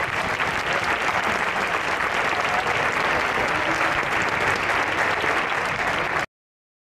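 Large grandstand crowd applauding steadily, cutting off abruptly about six and a half seconds in.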